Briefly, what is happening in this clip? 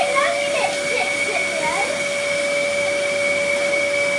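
Dyson DC11 cylinder vacuum cleaner running steadily with a constant high whine over its rush of air, its turbo brush head pushed back and forth across a carpet rug.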